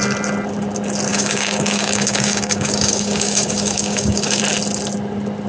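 A thin stream of water pouring into a glass bowl of biga dough, a faint splashing trickle that stops shortly before the end.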